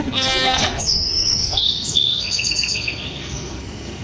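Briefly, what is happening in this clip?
Goat bleating.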